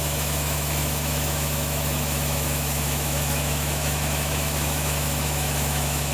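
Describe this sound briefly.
Sawmill's engine running steadily at an even pitch, not under cutting load.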